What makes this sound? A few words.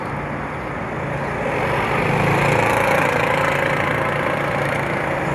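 road traffic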